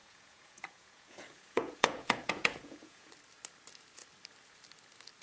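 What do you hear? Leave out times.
A thick-shelled goose egg being cracked.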